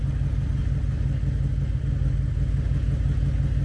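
Harley-Davidson Electra Glide Classic's V-twin engine running steadily at idle, with an even low pulse.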